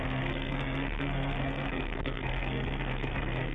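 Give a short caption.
Sportbike engine heard onboard at track speed.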